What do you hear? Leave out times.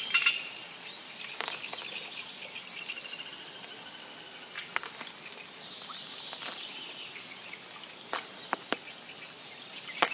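Light spring rain: scattered single raindrops and drips ticking sharply, with birds singing throughout.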